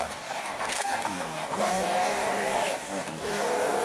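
Two brown bears roaring and growling at each other in a fight over food: loud, harsh calls that rise and fall in pitch.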